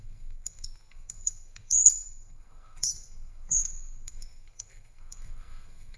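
A 220BX lantern valve stem being turned through freshly packed graphite rope, squeaking briefly and high-pitched three times, about two, three and nearly four seconds in, amid light clicks of the tool. The squeak is put down to excess packing putting undue pressure on a steel part of the valve.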